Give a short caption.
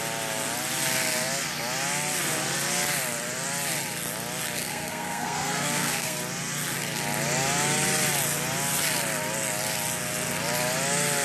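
Gas string trimmer engine running at high speed while cutting tall grass.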